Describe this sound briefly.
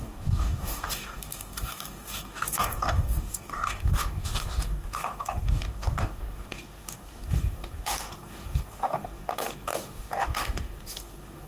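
Small hard-plastic toy figures and plastic capsule eggs being handled: an irregular string of sharp plastic clicks and taps, with short crinkly scrapes in between.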